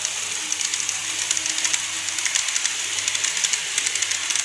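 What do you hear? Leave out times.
N-gauge model electric commuter train running on viaduct track: a steady high hiss with a fine, rapid rattle of the wheels on the rails and a faint motor hum.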